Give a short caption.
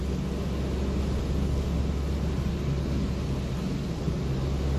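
Car heard from inside the cabin while driving on a wet road in the rain: a steady engine hum under the hiss of tyres on wet asphalt.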